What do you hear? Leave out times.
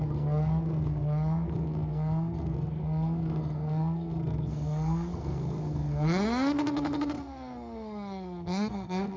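Car engine revved at a meet.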